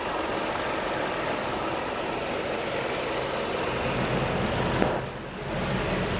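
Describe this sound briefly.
Chevrolet Spark small petrol engine idling steadily, heard close up from the engine bay and front of the car.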